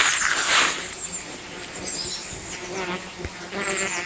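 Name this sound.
bee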